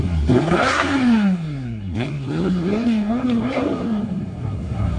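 Motorcycle engine revved up and let fall, then blipped up and down about five times in quick succession before dropping back.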